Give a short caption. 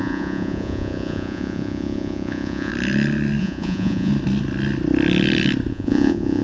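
Off-road ATV engine running under load through mud, its pitch rising and falling.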